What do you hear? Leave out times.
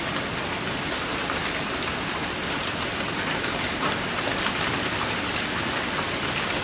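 Steady rain falling on tree foliage: an even hiss with individual drops hitting the leaves.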